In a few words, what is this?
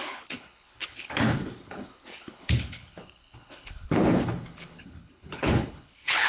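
truck engine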